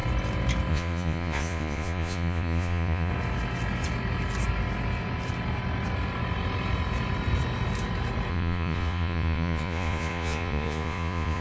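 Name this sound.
brake pads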